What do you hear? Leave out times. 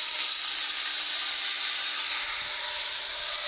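Align T-Rex 500 flybarless electric RC helicopter hovering low: a steady high-pitched whine from its motor and drivetrain over the noise of the spinning rotor blades.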